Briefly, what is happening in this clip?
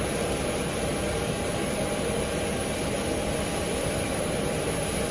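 Steady drone of idling engines with a faint constant whine, unchanging throughout.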